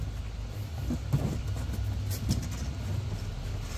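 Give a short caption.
A cardboard shipping box being cut open with a box cutter, its flaps pulled apart and the box lifted off, giving rustling, scraping and a few sharper cardboard thumps.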